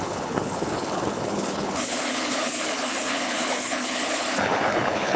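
Military helicopter turbine engines running with rotors turning: a steady high turbine whine, loudest from about one and a half seconds in, up close beside an AH-1Z Viper. Near the end it gives way to a rougher rushing noise.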